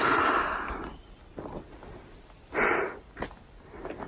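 A person breathing out hard twice, a long breath near the start and a shorter one about three seconds in, winded from climbing a steep trail, with a few faint clicks and rustles between.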